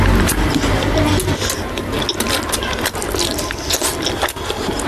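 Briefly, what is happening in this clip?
Close-up wet chewing and lip-smacking of rice and soft, oily mutton fat curry eaten by hand: a fast run of sticky clicks and squelches.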